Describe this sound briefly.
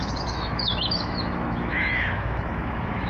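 Birds calling in short chirps and calls scattered throughout, over the steady rush of a swollen, fast-flowing river.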